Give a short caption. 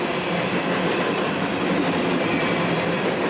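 Freight train of open-top hopper cars rolling past: a steady, loud rumble and rattle of steel wheels on rail.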